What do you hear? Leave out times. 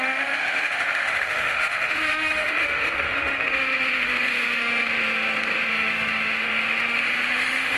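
Sport motorcycle engine heard onboard at track speed, its pitch falling as the bike slows for corners and rising as it drives out, several times over, with quick gear changes breaking the pitch. A steady rush of noise runs underneath.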